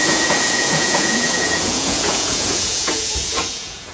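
Underground train standing at a platform: a loud steady hiss with scattered clicks and rattles, which dies away about three and a half seconds in to a quieter rumble.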